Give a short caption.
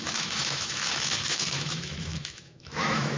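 A hand rubbing and sweeping over a glossy diamond painting canvas, pressing it flat to smooth out the creases.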